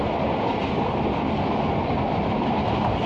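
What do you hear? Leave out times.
Pakistan Railways passenger train running at speed, heard from an open coach window: a steady rumble of wheels on the rails with the clickety-clack of rail joints.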